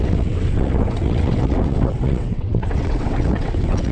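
Wind rushing over the microphone of a camera on a downhill mountain bike, with the bike's tyres and frame rattling over the rough trail in a steady rumble.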